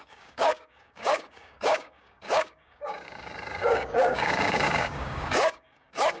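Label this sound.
dog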